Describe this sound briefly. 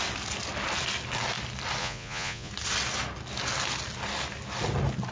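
Hands crushing and crumbling clumps of sand-and-cement mixture: gritty crunching and the hiss of falling grains in repeated squeezes.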